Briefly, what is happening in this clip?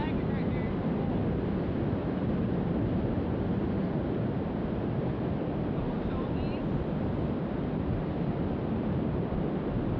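Steady wind rushing over the microphone on an open beach, a constant even roar with no breaks.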